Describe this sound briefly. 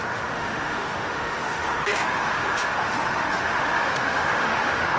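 Steady outdoor traffic hum with a faint, thin, steady whine.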